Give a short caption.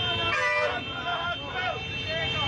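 Vehicle horns held in long, steady blasts.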